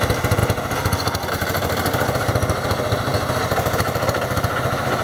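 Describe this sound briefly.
Quick two-wheel hand tractor's engine running steadily under load while its Kronos rotary tiller churns dry, cloddy soil.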